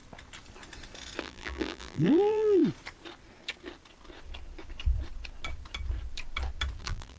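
Close-miked chewing with many small wet mouth clicks. Between one and a half and two and a half seconds in there is a short hummed "mmm" that rises and falls in pitch. In the second half come soft low thuds.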